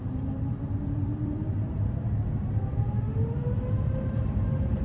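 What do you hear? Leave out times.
Rolls-Royce Trent XWB turbofan of an Airbus A350 heard from inside the cabin.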